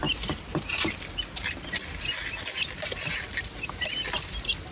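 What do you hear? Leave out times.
Three-day-old quail chicks peeping and scratching about in shredded-paper bedding, with many small pecks and scuffs.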